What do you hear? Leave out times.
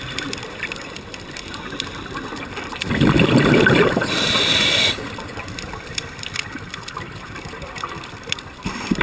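Scuba diver breathing through a regulator, heard from inside a camera's underwater housing.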